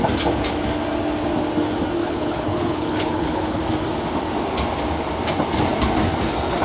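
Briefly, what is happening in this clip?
Tobu 6050 series electric train running, heard in the motor car Moha 6151.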